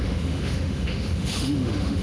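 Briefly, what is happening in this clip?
Open-air ambience by a fishpond.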